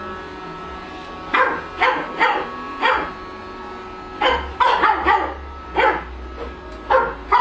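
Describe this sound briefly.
Pug puppy barking over and over, dozens of sharp, high-pitched barks in quick runs broken by a few short pauses. A robot vacuum cleaner runs with a faint steady hum underneath.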